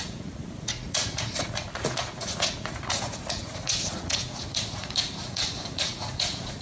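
A dog's claws clicking on a wooden floor as it walks about: faint, irregular light ticks, a few each second.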